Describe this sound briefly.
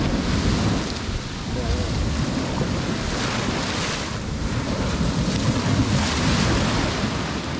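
Sea surf washing in and out around the feet at the water's edge, a continuous rush of foaming water that swells several times as waves come in, with wind buffeting the microphone.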